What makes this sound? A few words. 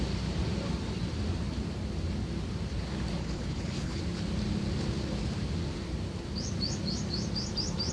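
bird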